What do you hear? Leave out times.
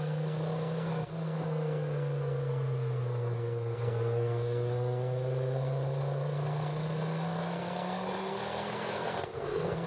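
Ford Focus RS with a Milltek exhaust, driving under way. The engine note climbs and falls with throttle and gear changes, with several abrupt shifts in pitch.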